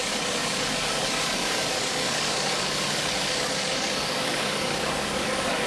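Pressure washer running steadily while its 18-inch rotary surface cleaner sprays a concrete floor: a steady machine hum under the constant hiss of the spinning water jets.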